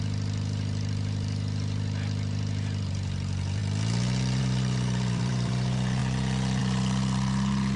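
Monster truck engine running steadily at idle, then revving up about two and a half to three and a half seconds in and holding at a higher, steady speed.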